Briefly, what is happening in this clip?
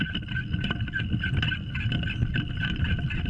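Pedal go-kart rolling over asphalt: a steady low rumble of the wheels and frame.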